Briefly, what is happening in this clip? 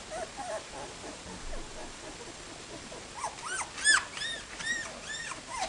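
Newborn Dalmatian puppies, twelve days old, squeaking and whimpering in short, high, arching cries.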